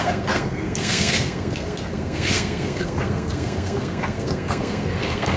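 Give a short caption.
Someone eating fried chicken by hand: faint, scattered biting and chewing noises over a steady low hum.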